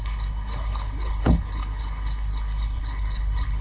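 Fast, even insect chirping, about four or five chirps a second, over a low steady hum, with one sharp knock about one and a half seconds in.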